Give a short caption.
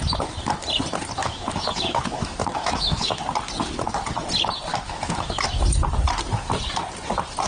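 A ridden horse's hooves clip-clopping steadily on dirt and concrete tracks, with a thin continuous run of sharp hoof strikes.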